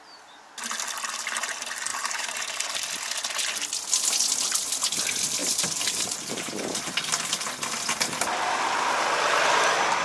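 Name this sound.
water filling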